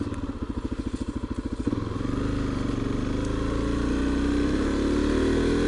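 Motorcycle engine while riding: a low, even putter of firing pulses for about two seconds, then the note thickens and the revs climb slowly through the rest.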